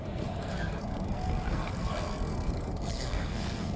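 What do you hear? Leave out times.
Water slapping against a Hobie Outback kayak's plastic hull, with a steady low wind rumble on the microphone.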